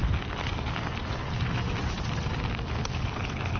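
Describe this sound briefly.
Wind buffeting the microphone over the crackle of an e-bike's tyres rolling on a dirt and gravel path, with many small clicks from bumps.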